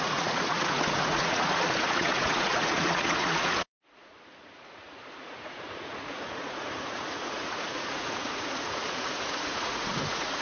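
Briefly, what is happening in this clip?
Small mountain stream rushing and splashing down a series of cascades over rocks.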